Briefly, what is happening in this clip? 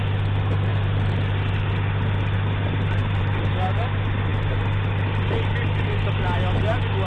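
Light aircraft's engine and propeller running steadily, heard from inside the cabin with the door open, a constant low hum under a noisy rush.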